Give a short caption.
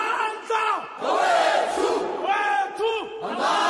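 A group of voices chanting in rhythm.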